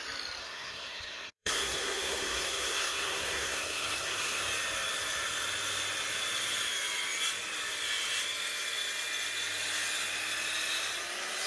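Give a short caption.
Stanley circular saw running under load as it rips film-faced plywood along a clamped straightedge, its motor pitch sagging slightly and recovering during the cut.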